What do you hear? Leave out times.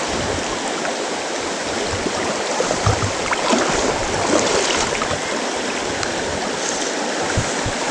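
Mountain stream running steadily over stones.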